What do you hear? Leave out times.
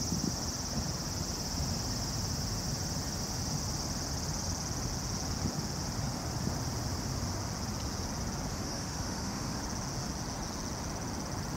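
Steady high-pitched drone of a summer insect chorus, over a low outdoor rumble.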